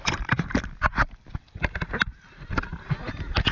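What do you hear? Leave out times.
Seawater splashing and sloshing right against a waterproof action camera as it is dipped in and out of shallow water, with many quick, irregular knocks of water hitting the camera.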